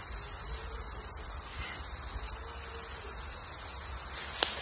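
Insects singing one continuous, steady high-pitched trill over a low rumble, with a single click near the end.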